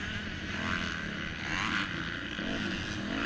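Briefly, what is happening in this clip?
Motocross dirt bike engine at race pace, revving up and dropping again and again through the gears, heard from the rider's helmet. A few sharp knocks come over the engine.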